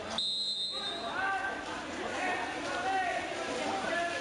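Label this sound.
referee whistle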